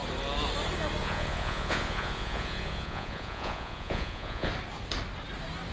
Walking through the market, From the outdoor market into the indoor market, Traffic sound, Many motorcycles
Taichung City, Taiwan